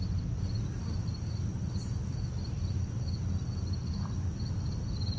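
Insects chirping in an even, high-pitched pulsing rhythm over a steady low outdoor rumble.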